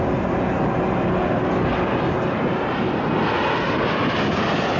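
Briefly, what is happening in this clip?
Twin piston-engine Aero Commander Shrike making a low pass.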